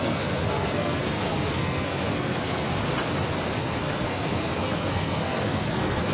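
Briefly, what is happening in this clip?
Fast-moving floodwater rushing in a torrent and spilling over a dam wall: a loud, steady, even rush of water.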